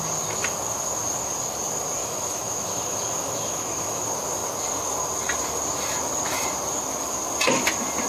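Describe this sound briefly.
Crickets chirring in a steady high trill.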